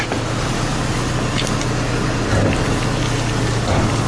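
Audi A3 petrol engine idling steadily, heard from inside the cabin. A single thump comes a little past halfway and a short click near the end.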